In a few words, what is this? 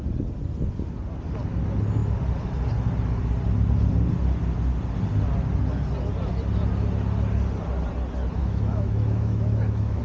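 car engine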